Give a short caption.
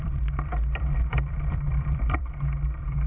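Wind rumbling on a bike-mounted action camera's microphone, with the clicks and rattles of a mountain bike rolling over a dirt trail.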